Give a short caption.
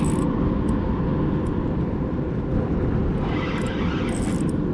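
Steady wind rumble buffeting the microphone over choppy water, with a few brief higher-pitched squeaks or hisses coming and going.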